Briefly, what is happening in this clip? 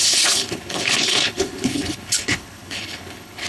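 Sheet of copy paper rustling as it is handled.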